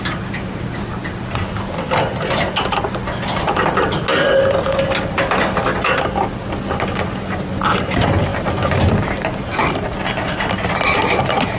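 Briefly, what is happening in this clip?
Chinchillas gnawing apple wood chew sticks: rapid, irregular crunching clicks of teeth on wood, with a few louder knocks.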